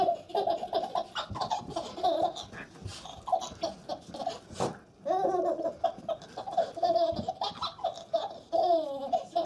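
Baby laughing in long runs of quick, repeated laughs, breaking off briefly about four and a half seconds in before starting up again.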